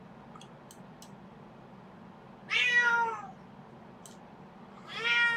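Domestic cat meowing twice: two drawn-out calls, each sliding slightly down in pitch, about two and a half seconds apart.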